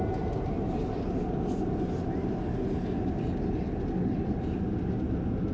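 Pipistrel Velis Electro on the runway, its 60 kW electric motor and propeller turning at low power with a faint steady whine over a steady rumble of the wheels rolling on the pavement, heard inside the cockpit.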